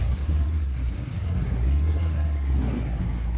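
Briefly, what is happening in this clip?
Engines of show cars rumbling low and steady as they drive slowly past one after another: a black late-1950s Ford Thunderbird.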